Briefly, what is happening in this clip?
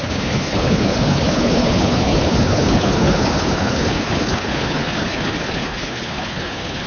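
Sea surf breaking on a sand and shingle beach.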